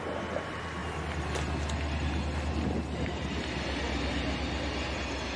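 Distant diesel freight train running: a low engine drone that grows louder about a second in and then holds, with a couple of faint clicks.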